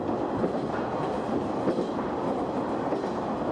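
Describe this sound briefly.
KiHa 100 diesel railcar running along the line, heard from behind the driver's cab: a steady rumble of engine and wheels on rail, with the occasional clickety-clack of the wheels over rail joints.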